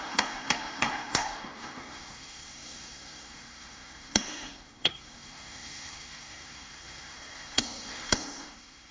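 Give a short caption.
Forging hot steel.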